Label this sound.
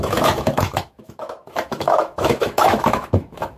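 stacking cups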